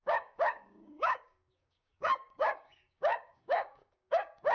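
A dog barking in short, sharp barks, about two a second, with a pause of nearly a second around one and a half seconds in.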